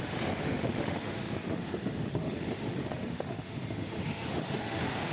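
Strong wind buffeting the microphone in a steady, gusty low rumble, over rough-sea waves breaking and washing up a pebble beach.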